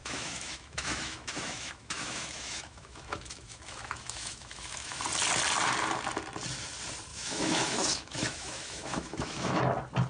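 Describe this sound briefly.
A large bath sponge full of soap lather squeezed, wrung and rubbed by hand in a sink: wet squelching and crackling of foam in uneven squeezes.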